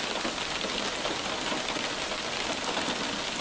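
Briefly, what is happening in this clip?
Steady, faint rain falling: an even hiss of rain with scattered small drop taps.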